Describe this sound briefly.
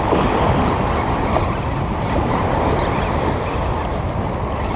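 Small waves washing against the shoreline rocks, mixed with wind on the microphone: a steady rush with no clear breaks.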